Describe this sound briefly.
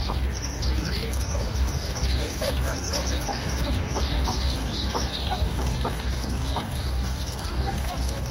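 A flock of wild ducks on a pond calling, with many short scattered calls throughout.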